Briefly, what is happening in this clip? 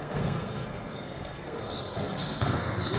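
Basketball bouncing on a hardwood gym floor during play, with voices in the background.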